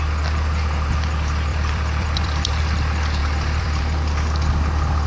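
Steady low rumble of an idling engine, with one sharp click about two and a half seconds in.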